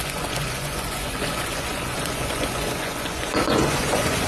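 Swordfish and zucchini sautéing in a nonstick pan, a soft even sizzle with small crackles, as a wooden spoon stirs them. Two sharp knocks come near the end, the spoon against the pan.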